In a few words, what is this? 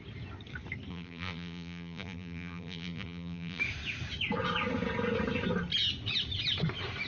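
animal call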